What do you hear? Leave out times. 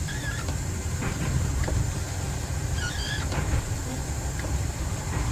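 Y1 railcar, rebuilt with Volvo bus engines, running along the track with a steady low rumble.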